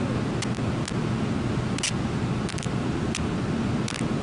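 Steady rush of the waterfall and white-water rapids, with about eight sharp clicks at irregular intervals over it, the loudest about two seconds in.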